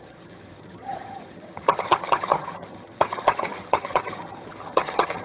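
Paintball markers firing: a quick string of four shots about one and a half seconds in, followed by pairs of sharp pops about a second apart.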